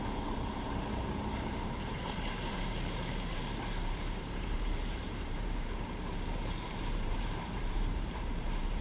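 Steady, muffled wash of sea water and wind aboard a sportfishing boat, over a constant low rumble.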